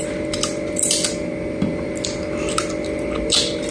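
Close-miked eating sounds: wet mouth smacks and clicks as fish curry and rice, eaten by hand, are bitten and chewed. There are about seven short sharp ones, the loudest near the end.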